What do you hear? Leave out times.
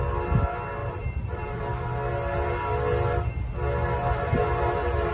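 Amtrak P42DC diesel locomotive's chord air horn sounding a series of long blasts with short breaks between them, over a low rumble.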